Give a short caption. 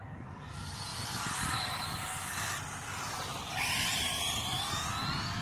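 Arrma Limitless brushless electric RC car running on asphalt.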